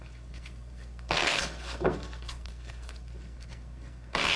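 A deck of tarot cards being shuffled by hand: two short, loud rustling bursts about three seconds apart, with a softer one in between.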